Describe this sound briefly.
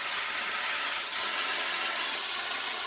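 Compressed air from a blow gun hissing into a flexible underground wiring conduit, driving a rag and pull rope through the pipe.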